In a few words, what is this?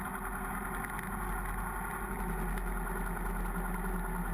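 motorcycle engine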